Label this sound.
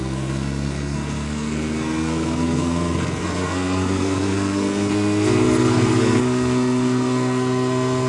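truck engine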